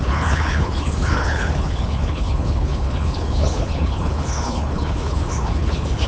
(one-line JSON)
{"title": "Berlin Wall of Sound, birds at Waltersdorfer Chaussee 080909", "latitude": "52.40", "longitude": "13.51", "altitude": "43", "timezone": "Europe/Berlin"}